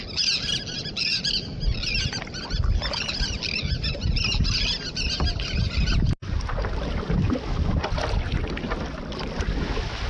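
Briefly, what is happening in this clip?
Water splashing and fizzing along a sit-on-top kayak's hull as it sails downwind across a bay.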